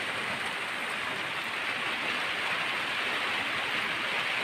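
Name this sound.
rain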